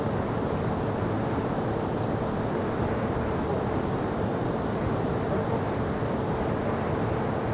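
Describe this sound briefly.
Steady loud hiss and rumble of an amplified EVP recording.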